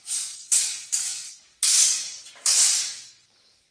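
Steel longsword blades clashing in a quick exchange: about five sharp metallic strikes in under three seconds, each ringing briefly.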